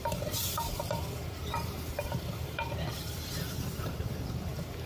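Wooden spoon stirring an onion, tomato and spice masala in a clay handi, knocking irregularly against the pot's sides, over a low sizzle of the masala frying in ghee.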